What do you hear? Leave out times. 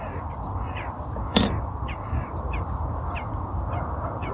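Waterfowl calling again and again across open water, in many short honking calls.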